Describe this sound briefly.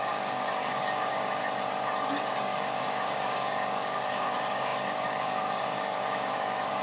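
A small pump running steadily, a constant hum of several fixed tones over a faint watery hiss.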